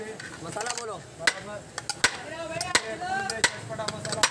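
Metal serving spoon clanking against a large metal biryani pot (deg) as portions are scooped out: sharp, irregular knocks about every half second to a second, with voices murmuring underneath.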